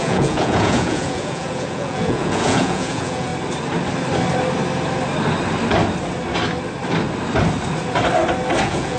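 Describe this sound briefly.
JCB 3DX backhoe loader's diesel engine running under load, with repeated sharp knocks and clanks at irregular intervals as its backhoe bucket strikes and breaks the brick walls.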